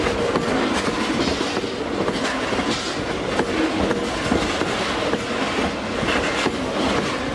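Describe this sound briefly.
Loaded ore gondola cars of a freight train rolling past close by, their wheels rumbling and clicking over the rail.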